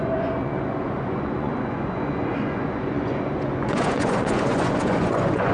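Steady low hum of outdoor urban background noise; about four seconds in, a sudden loud burst of rustling and knocking with sharp clicks lasts about two seconds and cuts off abruptly.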